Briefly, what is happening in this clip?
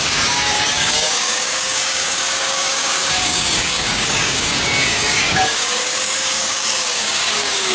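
Handheld angle grinder's cutting disc grinding through the metal skin of a polystyrene cool room panel, a harsh steady grind.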